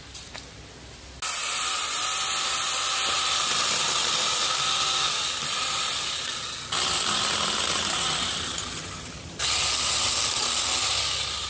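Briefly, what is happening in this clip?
Parkside PAHE 20-Li A1 cordless pole pruner's 20 V battery chain saw running and cutting through a branch.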